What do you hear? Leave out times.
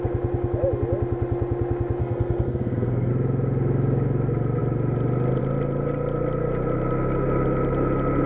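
Polaris Sportsman 570 ATV's single-cylinder engine running under way.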